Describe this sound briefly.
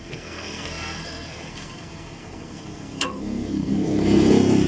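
A motor vehicle passing by.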